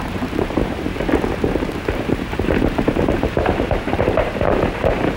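Horse hoofbeats at a gallop on a dirt street, a dense patter of knocks that grows steadily louder as the rider approaches.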